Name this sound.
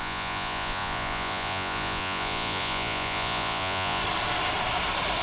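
jet engine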